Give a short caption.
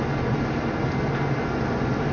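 Heavy diesel engines of a mobile crane and trucks running steadily.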